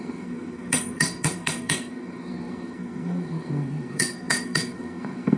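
Hammer tapping a punch rod set in a fired .410 shotgun hull to drive out the spent primer: five quick sharp taps, then three more a couple of seconds later.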